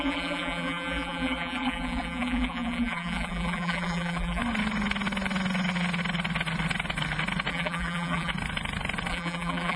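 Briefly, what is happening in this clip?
Kawasaki ZX-12R's inline-four engine under load on track, its pitch rising and falling as the rider accelerates and backs off through the corners.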